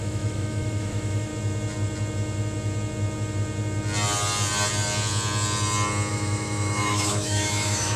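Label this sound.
jointer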